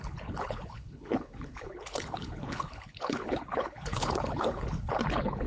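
Kayak paddle strokes and choppy waves splashing against the hull as a string of irregular splashes, over a steady low wind rumble on the microphone.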